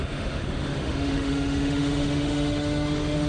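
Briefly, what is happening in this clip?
Suzuki Bandit 1200's inline-four engine under way, heard from the rider's seat with wind noise.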